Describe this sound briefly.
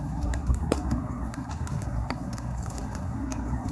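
Wood fire crackling in a mesh-screened fire pit.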